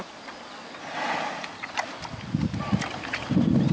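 Insects buzzing close by, growing louder and lower-pitched in the last second and a half.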